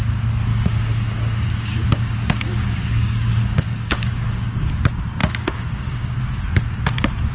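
A soccer ball being struck again and again in a goalkeeper drill: about a dozen sharp smacks at irregular intervals, over a steady low hum.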